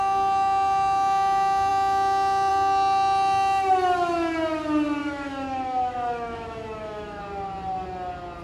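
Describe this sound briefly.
Federal Signal Model 2 outdoor warning siren sounding its steady full-alert tone.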